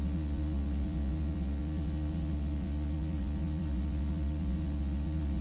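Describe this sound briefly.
Steady electrical hum with several unchanging overtones and a faint hiss underneath. It is the only sound: the film is silent, so this is hum on the soundtrack rather than any sound from the scene.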